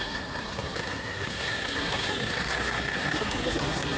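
Steady engine noise of an idling vehicle, with a low rumble and a faint steady high tone.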